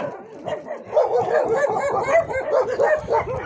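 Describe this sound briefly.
Many dogs barking and yelping at once in an overlapping chorus.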